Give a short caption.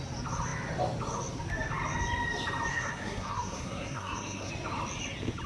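Birds and insects calling.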